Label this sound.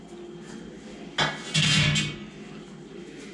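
pizza pan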